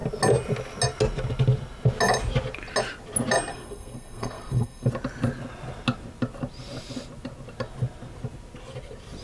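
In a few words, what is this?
clamps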